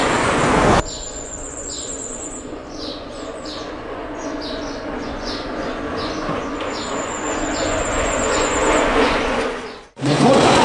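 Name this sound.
bird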